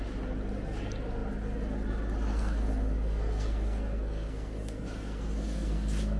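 Steady low mechanical hum and rumble of a large exhibition hall's background, with a few faint clicks.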